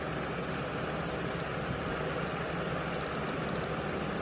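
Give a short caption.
Steady background hum and hiss of room noise, with a few faint clicks of computer keyboard typing.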